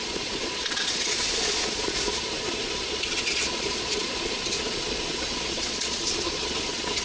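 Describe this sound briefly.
Food sizzling in an Afghan cauldron over a gas camp burner.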